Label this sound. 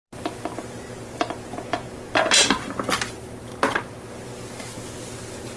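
cake tin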